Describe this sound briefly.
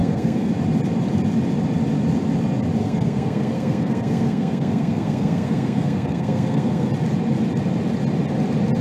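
Airbus A320-214 jet engines (CFM56-5B) spooling up to takeoff thrust, heard inside the cabin over the wing.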